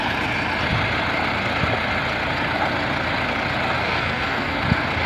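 Tractor diesel engine running steadily at low revs, with a few brief knocks, the sharpest about five seconds in.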